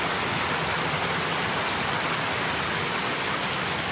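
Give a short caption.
Waterfall: a steady rush of falling water.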